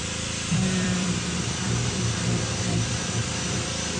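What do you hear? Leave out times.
Electric angle grinder with a sanding disc running steadily against a wooden boat hull, sanding the wood.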